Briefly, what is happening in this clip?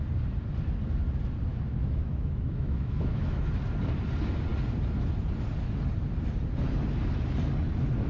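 Double-stack intermodal train's well cars rolling past at speed, a steady low rumble of steel wheels on rail.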